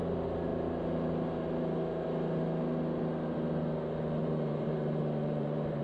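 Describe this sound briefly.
Motorcycle engine heard from the rider's seat, running on a winding road with its pitch rising and falling with the throttle.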